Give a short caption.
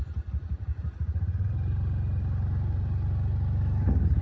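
Motor scooter being ridden along a road, its small engine running under a heavy rumble of wind on the microphone.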